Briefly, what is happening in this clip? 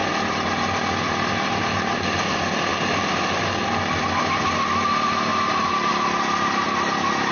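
Go-kart engine running hard through a lap, its pitch rising and falling with the throttle.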